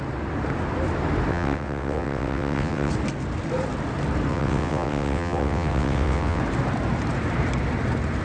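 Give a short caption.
Steady low rumble of outdoor street noise.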